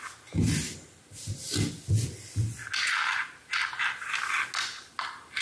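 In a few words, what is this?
mini fan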